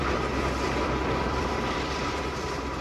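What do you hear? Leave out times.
Heritage diesel locomotives idling at a standstill.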